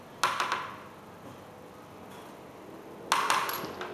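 Two short bursts of handling noise, with clinks, as lab glassware is handled on the bench: one about half a second in, the other near the end.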